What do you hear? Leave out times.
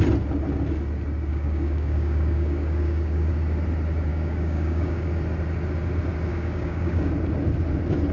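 Heavy truck's diesel engine and road noise heard from inside the cab while driving: a steady low drone.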